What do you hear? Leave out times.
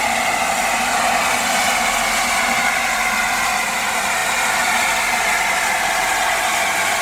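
Steam escaping from a standing LNER A4 Pacific steam locomotive, No. 4498 Sir Nigel Gresley, in a loud, steady hiss.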